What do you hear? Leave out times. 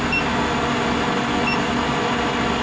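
25 kW induction heater running steadily while heating a crucible load of rivets: a constant hum and whine from the machine.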